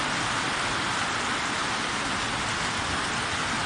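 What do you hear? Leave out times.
Heavy rain pouring down steadily on the ground and standing water, an even hiss that does not let up.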